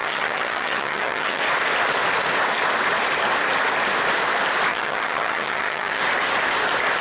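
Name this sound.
applause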